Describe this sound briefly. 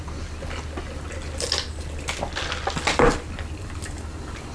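Close-up eating sounds: chewing on fried chicken and sips through a drinking straw, with scattered sharp clicks of plastic forks against plastic food trays.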